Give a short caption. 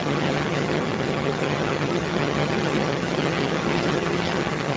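Heavy rain pouring steadily onto a veranda roof.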